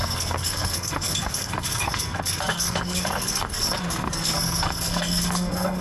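A team of two heavy Belgian draft horses walking on asphalt road, their hooves clip-clopping in a steady, overlapping rhythm. A low, steady drone runs underneath in the second half.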